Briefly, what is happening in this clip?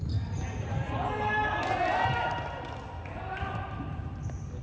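A basketball bouncing on a hardwood court as players dribble and move the ball, with players' voices calling out. Everything echoes in a large sports hall.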